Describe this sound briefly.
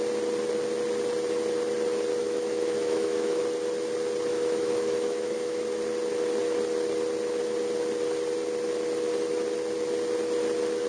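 JetCat PHT2 model turboshaft and rotor system of a Vario Alouette II RC scale helicopter in flight, heard close up from the airframe: a steady whine of several close tones over a loud, even hiss.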